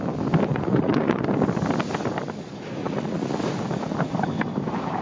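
Gusty wind buffeting the microphone on a boat at sea, over the rush of sea water. The gusts ease off briefly a little before the middle.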